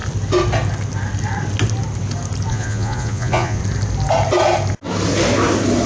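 Metal ladle stirring a pot of coconut-milk vegetable and tofu curry in an aluminium wok, with a few sharp scrapes and knocks against the pan over a steady low hum. The sound cuts off suddenly about four and a half seconds in.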